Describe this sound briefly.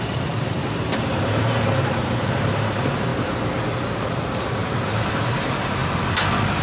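Steady rumble of passing road traffic.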